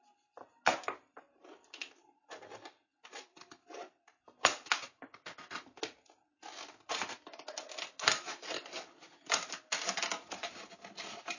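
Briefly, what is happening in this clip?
Scissors cutting through a large plastic drink bottle.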